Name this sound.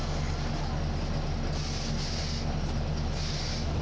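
cooling fan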